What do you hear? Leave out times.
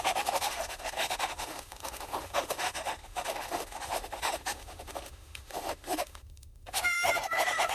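Rapid, continuous rustling and scuffling of two cats wrestling on a floor.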